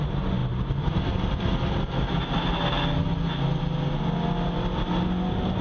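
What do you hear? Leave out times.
Renault Clio 172's 2.0-litre four-cylinder engine pulling hard around a race track, heard from inside the stripped cabin over loud road and wind noise. The engine note climbs and falls with throttle and gear changes.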